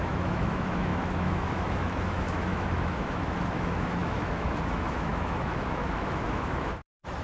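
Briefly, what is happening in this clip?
A motor vehicle's engine running with a low hum over steady rain noise.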